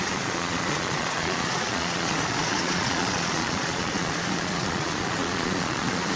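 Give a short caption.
Heavy rain pouring down in a steady downpour, a dense even hiss that does not let up.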